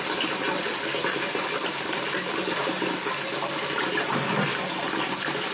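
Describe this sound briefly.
Kitchen tap running in a steady stream into a metal pot in the sink, with scattered clinks and knocks of dishes being handled.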